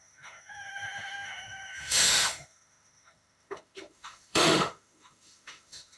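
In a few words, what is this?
rice pouring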